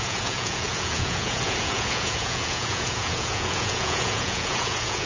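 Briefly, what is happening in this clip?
Steady rain falling.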